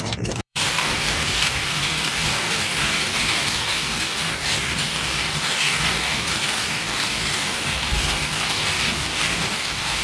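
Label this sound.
rain and hail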